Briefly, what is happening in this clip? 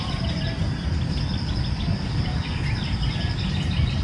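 Outdoor pasture ambience: scattered short bird chirps over a steady high insect drone, with a low steady rumble underneath.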